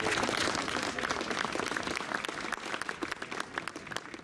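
A crowd applauding, the claps dense at first and thinning out as the applause fades away.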